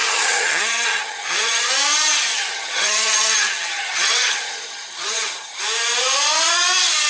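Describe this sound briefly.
Tamiya TGX 1/8-scale RC car's glow-fuel engine revving up and falling back again and again as the car is driven.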